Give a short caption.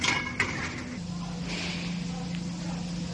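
Steel cabinet parts clanking as a steel frame rail is handled against the cabinet: a loud metal bang that rings briefly.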